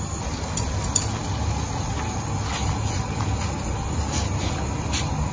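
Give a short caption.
Water at a rolling boil in a stainless steel pot: a steady low bubbling rumble with scattered light pops and clicks.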